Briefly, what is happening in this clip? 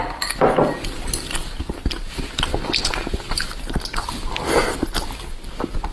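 Close-miked eating sounds of a soft boiled dumpling being bitten and chewed.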